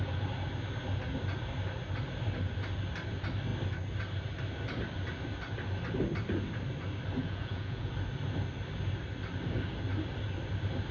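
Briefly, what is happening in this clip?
Passenger train running along the track: a steady loud rumble of the carriage with a few steady whining tones over it, and now and then a sharp click of the wheels over the rails.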